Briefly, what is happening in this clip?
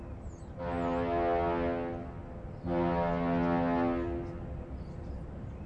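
A ship's horn sounds three blasts.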